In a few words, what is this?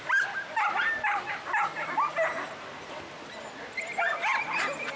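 dog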